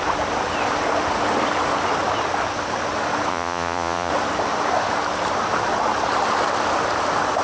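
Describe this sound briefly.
Small, calm waves lapping faintly at a pebble beach, the water fizzing and trickling among the stones and swelling a little now and then.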